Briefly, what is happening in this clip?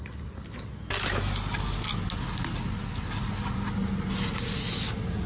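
Styrofoam takeaway food box being opened and handled on a wooden table.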